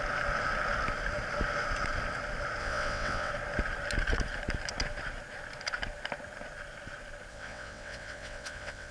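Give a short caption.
Mountain bike rolling fast over a dirt singletrack, heard from a camera mounted on the bike.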